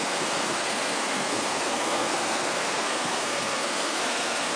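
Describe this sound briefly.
Oxy-fuel flame-cutting torches on a CNC gantry bevel-cutting machine hissing steadily as they cut thick steel plate.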